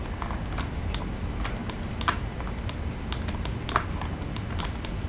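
Scattered, irregular clicks of a computer keyboard and mouse being worked, a couple each second, over a faint low hum.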